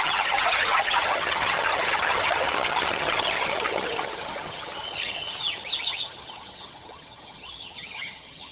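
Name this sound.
river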